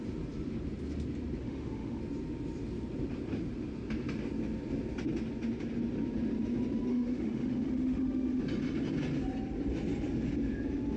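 Electric commuter train running, heard from inside the carriage: a steady rumble with a faint whine that slowly rises in pitch as the train picks up speed, and a few clacks from the wheels on the rails.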